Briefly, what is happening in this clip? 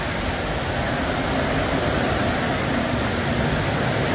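Brush gantry truck wash running: water spraying and a large rotating brush scrubbing over a truck cab, heard as a steady rushing noise.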